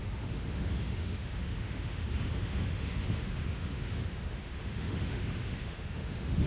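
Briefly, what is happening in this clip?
Beehive Geyser erupting: its jet of water and steam gives a steady, deep rushing noise without a break.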